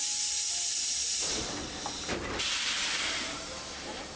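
Compressed air venting with a loud sudden hiss from a standing Tobu 850-series electric train's pneumatic system. A second, softer blast follows about two seconds in and fades.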